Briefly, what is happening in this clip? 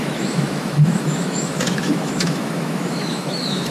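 Small birds chirping and twittering over quiet open-air background.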